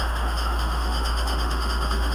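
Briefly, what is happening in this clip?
Black felt-tip marker scratching rapidly on sketchbook paper while colouring in a solid area, pausing briefly a few times, over a steady low electrical hum.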